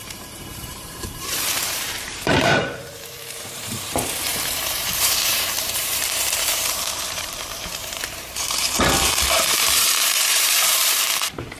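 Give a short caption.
Kitchen work at a stove: utensils clicking and scraping on a ceramic plate and frying pan.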